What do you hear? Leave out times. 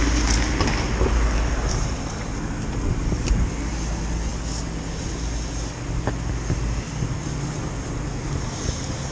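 Street traffic.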